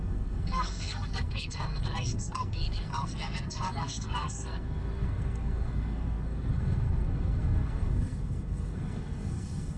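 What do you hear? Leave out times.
Car engine and tyre noise heard from inside the cabin while driving slowly through city streets, a steady low rumble.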